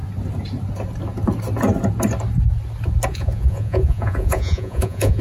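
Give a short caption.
Scattered small plastic clicks and knocks from a headlight low-beam bulb and its wiring connector being handled and worked out of the back of the headlight housing.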